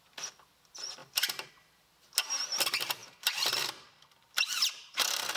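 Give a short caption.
Cordless drill driving 3-inch screws at an angle (toenailing) through a 2x4 into a wooden beam, in about seven short bursts of the motor with pauses between trigger pulls.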